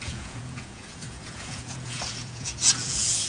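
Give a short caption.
Paper cards being handled and slid about.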